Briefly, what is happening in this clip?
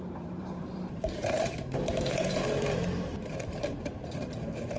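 Handling sounds of an iced passion fruit ade being made in a plastic cup, over a steady hum of café equipment.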